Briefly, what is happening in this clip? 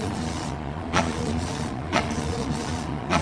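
Canon Pixma G2010 inkjet printer running a print head cleaning cycle.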